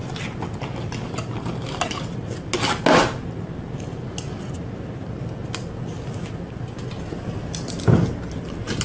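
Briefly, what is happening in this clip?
A handful of short scratches and taps at irregular gaps, of cardboard being handled and pawed at by a dog, with near silence between them.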